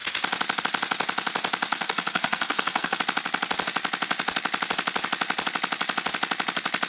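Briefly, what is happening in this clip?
The action of a 3D-printed Partisan-6 SF select-fire model cycling on full auto.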